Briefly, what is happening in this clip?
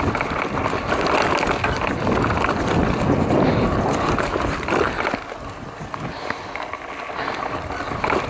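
Giant Talon 3 hardtail mountain bike ridden over a rough trail: tyre noise on dirt with frequent knocks and rattles from the bike.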